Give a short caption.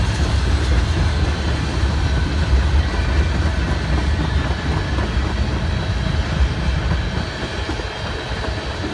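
Freight cars of a manifest train rolling past.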